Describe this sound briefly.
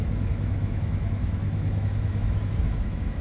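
Scania K230UB single-deck bus running along the road: a steady low engine and road rumble that holds a constant level.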